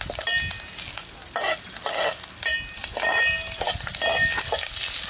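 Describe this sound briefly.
Bay leaf, cloves, cardamom and green chillies sizzling in hot oil in a pot while a ladle stirs them, clinking and scraping against the pot many times.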